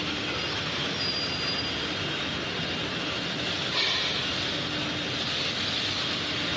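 Steady industrial machinery noise of a running roller heat-treatment furnace, an even mechanical din with a faint hum, growing brighter and hissier about halfway through.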